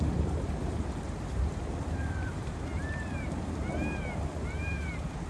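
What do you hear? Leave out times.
Wind buffeting the microphone, a steady low rumbling noise throughout.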